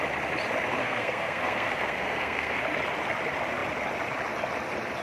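Running water, a steady rushing sound with no break.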